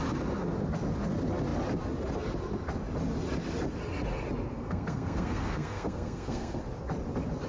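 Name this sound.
steam locomotive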